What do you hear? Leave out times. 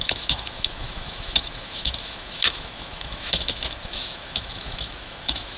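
Typing on a computer keyboard.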